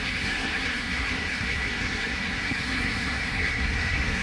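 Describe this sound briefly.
Funke Bengalux 200 Bengal fire pot burning with a steady hiss.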